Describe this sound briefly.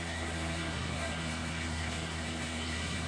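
Kubota BX sub-compact tractor's three-cylinder diesel engine running steadily under load while its front loader pushes snow.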